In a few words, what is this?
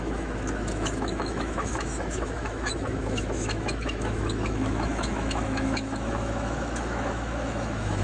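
diesel engine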